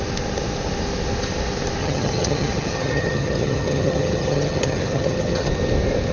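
Wood fire in a steel rocket stove roaring under forced draft from a small 12-volt fan tilted down into the feed opening, so that it burns hotter, with occasional crackles. The roar builds slowly, and a faint steady whine comes in about three seconds in.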